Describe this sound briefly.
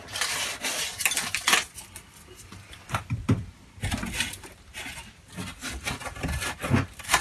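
Irregular scraping, clicking and light metallic rattling as old wall lining and a thin sheet of tin are prised and pulled off an old timber beam by hand and with a hand tool. The sounds come in short clusters with quieter gaps between them.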